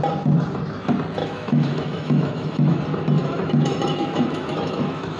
Morskoy Avenue, Lisiy Nos Village, Saint-Petersburg, Russia - Orthodox Xmas noise perfomance
Abandoned military building
Xmas party
Санкт-Петербург, Северо-Западный федеральный округ, Россия, 6 January